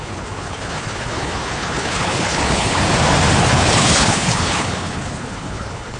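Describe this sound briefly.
Sea surf.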